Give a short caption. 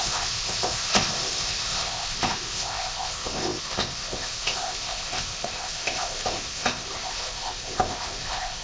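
Spice paste of ground onion, green chilli and mustard frying in hot oil, sizzling steadily as it is fried down, while a wooden spatula stirs it round a non-stick wok with irregular scrapes and taps against the pan.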